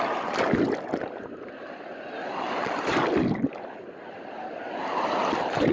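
Wave-pool surf: foamy whitewater rushing and splashing close to the microphone, swelling and falling away about every three seconds.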